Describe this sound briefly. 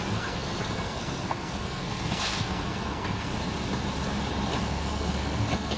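Steady running noise heard from inside a moving car on a wet road: tyre hiss and engine.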